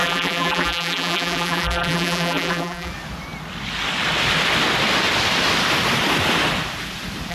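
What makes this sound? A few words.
sea waves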